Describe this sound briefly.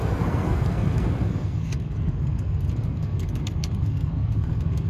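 Car cabin noise at highway speed on a wet road: a steady low rumble of tyres and engine.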